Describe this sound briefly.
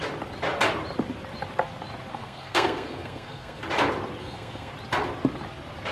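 A brood of ducklings in a plastic tub: small high peeps scattered throughout, over irregular knocks and scuffs as bills and feet hit the plastic.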